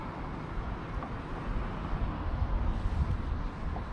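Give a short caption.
Outdoor noise: a low, gusty rumble of wind on the microphone over the sound of road traffic.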